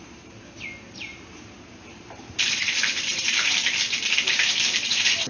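Mustard seeds sizzling and crackling in hot gingelly (sesame) oil in a small tempering pan, spluttering as the seeds pop. The sizzle starts suddenly about two and a half seconds in and cuts off shortly before the end. Two faint, short falling chirps come before it.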